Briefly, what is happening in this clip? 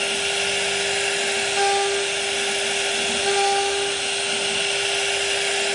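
CNC router spindle running at a steady high pitch as its bit cuts curving grooves into a wood panel.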